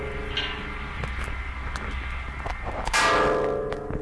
Bach Felippe de Roda Bridge, Barcelona
Barcelona, Spain